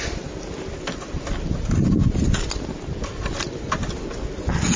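Metal tongs being picked up and handled over a small wood-fire stove: a few sharp clicks and a short rustle, with a dull low thump about two seconds in as the loudest sound.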